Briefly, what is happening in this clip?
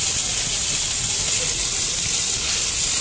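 Marinated chicken legs (chicken inasal) sizzling steadily on skewers over hot charcoal.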